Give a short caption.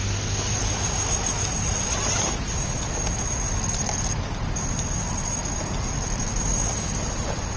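A 1/10-scale electric RC rock crawler creeping up a boulder.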